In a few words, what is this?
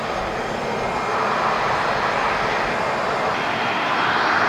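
jet engine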